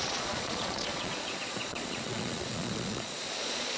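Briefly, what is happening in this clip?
Steady rushing of rain-fed running water in forest, with a few sharp clicks.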